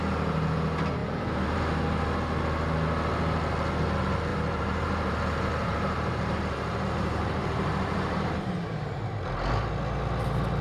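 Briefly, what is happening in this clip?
1980 John Deere 8440 4WD tractor's 7.6 L six-cylinder turbo diesel running steadily as the tractor drives across a field.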